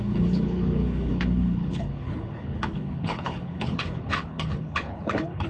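Cutlery clinking and scraping on plates, a quick irregular run of sharp clicks starting about three seconds in. A low steady rumble fills the first two seconds.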